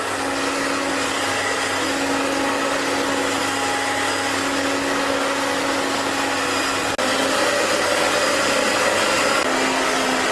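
Handheld hair dryer blowing steadily on high, with a steady motor hum under the airflow, heating clear PVC film until it softens and turns elastic for stretching. A small click and a slight rise in level about seven seconds in.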